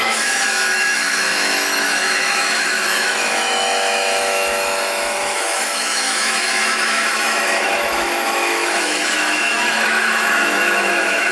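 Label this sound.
grinder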